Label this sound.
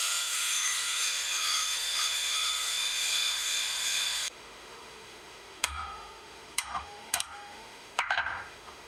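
angle grinder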